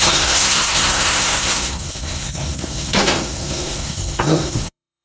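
Sizzling from a hot frying pan as a tossed flatbread lands back in it: loud for about two seconds, then lower, with a second short burst about three seconds in. The sound cuts off suddenly near the end.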